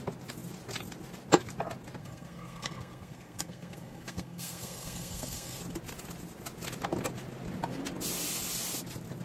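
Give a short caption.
Washing up by hand at a kitchen sink.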